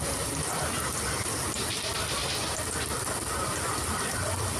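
Garlic and ginger strips sizzling in hot oil in a metal pot: a steady hiss with a few small crackles.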